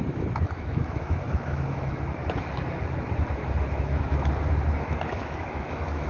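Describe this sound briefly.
Steady hum of city traffic from a busy multi-lane avenue.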